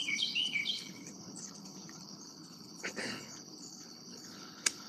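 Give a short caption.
Steady high-pitched insect trilling.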